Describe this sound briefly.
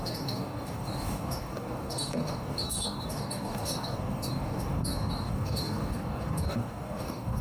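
Wind chimes tinkling irregularly in the breeze: scattered short, high, ringing notes.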